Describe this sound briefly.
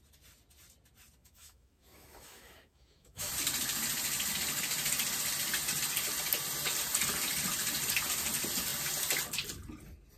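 Bathroom sink tap running water into the basin.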